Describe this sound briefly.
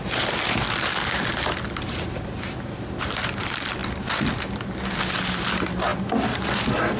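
Stiff fabric drawstring gift bag rustling and crinkling in irregular bursts as hands untie its ribbon and open it.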